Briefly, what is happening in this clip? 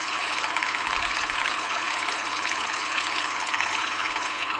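Angel twin-gear juicer running, its motor and gears giving a steady whine over a low hum as they crush leafy greens.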